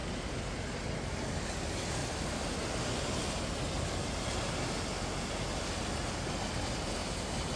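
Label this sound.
river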